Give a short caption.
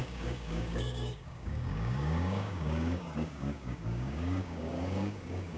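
Off-road 4x4's engine revving up and down over and over, as it does when driving hard on a slippery climb.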